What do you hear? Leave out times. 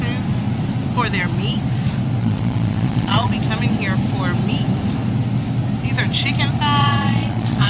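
Steady low hum of refrigerated supermarket meat display cases, with indistinct voices talking on and off in the background.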